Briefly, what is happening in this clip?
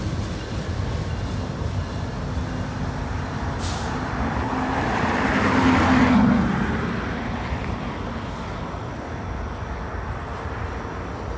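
Freight train's tank cars rolling past below: a steady low rumble of wheels on rail.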